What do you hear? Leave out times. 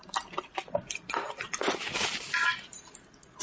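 Close-up mouth sounds of a person eating braised carp: wet chewing and lip smacks in irregular short clicks, some sharper and louder than others.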